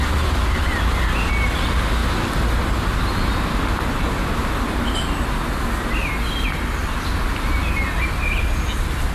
vordere wegabzweigung zum restaurant stereofeldaufnahmen im mai 08 - nachmittags
project: klang raum garten/ sound in public spaces - in & outdoor nearfield recordings
stadtgarten, weg zum restaurant